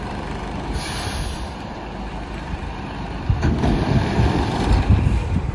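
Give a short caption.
Scania P420 hooklift truck's diesel engine driving slowly.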